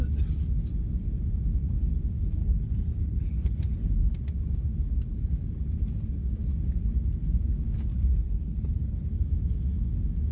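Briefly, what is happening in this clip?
Steady low rumble inside an airliner cabin as the jet taxis: engine noise and wheels rolling on the taxiway.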